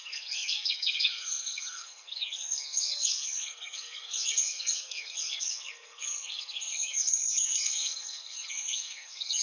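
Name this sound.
birds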